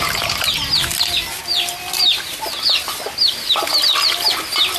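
Chickens clucking, with many short high falling chirps repeating throughout, along with a few splashes of water as herbs are rinsed by hand in a steel bowl.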